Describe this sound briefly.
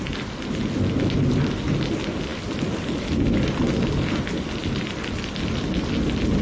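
Steady heavy rain with rolls of thunder rumbling repeatedly over it.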